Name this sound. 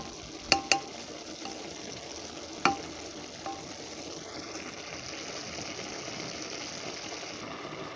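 pot of food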